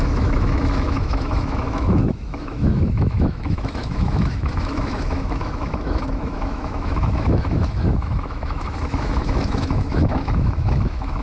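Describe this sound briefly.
Wind rushing over the microphone and the rumble and rattle of a mountain bike descending a dirt trail, steady and loud with a few brief lulls.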